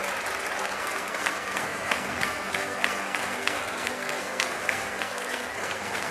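Large football-stadium crowd applauding the teams as they come out, a dense steady mass of clapping with single claps standing out.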